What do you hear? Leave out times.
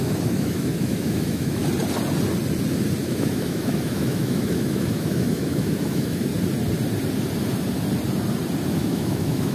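Steady rush of fast-flowing, foaming river water.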